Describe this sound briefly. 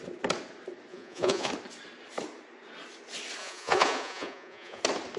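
Click-lock floor planks being unlatched and lifted off a concrete subfloor: an irregular run of sharp clacks and knocks, some in quick pairs.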